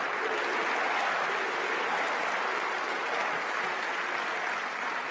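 Audience applauding steadily, slowly dying away toward the end.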